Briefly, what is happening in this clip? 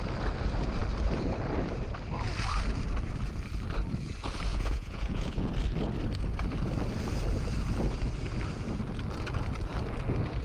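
Wind buffeting the microphone of a bike-mounted action camera, over the rumble and rattle of a mountain bike rolling fast down a rough dirt trail. The noise is continuous and uneven, surging and easing without a break.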